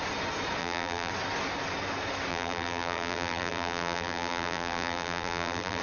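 Hastings diesel-electric multiple unit 1001 standing at the platform with its diesel engine idling: a steady, loud low hum.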